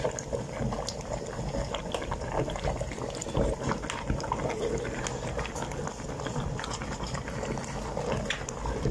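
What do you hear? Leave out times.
Thick tomato-and-pepper soup base bubbling at a boil in a pot. Small clicks run through it.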